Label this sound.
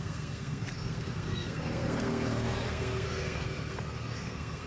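engine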